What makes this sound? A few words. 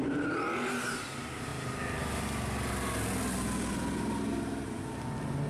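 car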